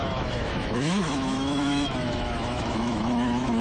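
Motocross bike engine running hard under racing throttle, with a quick rise and fall in revs about a second in, then held at fairly steady revs with small ups and downs.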